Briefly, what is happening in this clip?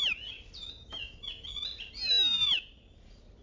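Oriental magpie-robin (kacer) singing in loud, separate bursts of varied whistles, chatter and harsh notes.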